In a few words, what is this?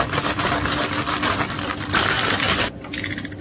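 bubble wrap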